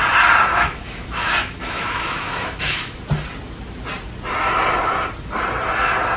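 Marker tip drawing on paper: a run of scratchy strokes, each lasting under a second, with short pauses between them.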